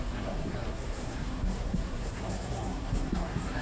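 Marker pen writing on a whiteboard: faint strokes, with a few light ticks in the second half.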